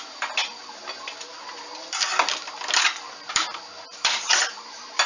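Steel pry bar clinking and scraping against the lower control arm and steering knuckle, levering the control arm down out of the knuckle: a run of irregular metallic clinks and scrapes with a dull knock a little before three and a half seconds in.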